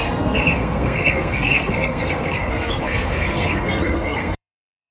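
Short, high animal chirps repeating about twice a second, growing busier and higher-pitched after a couple of seconds, over a steady background hiss. The sound cuts off abruptly about four and a half seconds in.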